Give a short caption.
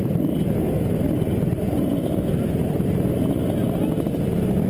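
Several motocross bike engines idling close together, with pitches that waver as throttles are blipped; the nearest bike's engine is the loudest.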